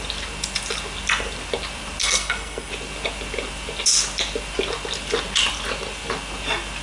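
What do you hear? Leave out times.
Wet mouth sounds of someone eating soft, bony fish in soup: chewing, sucking and lip-smacking. These come as irregular short clicks and smacks, some much sharper than the rest.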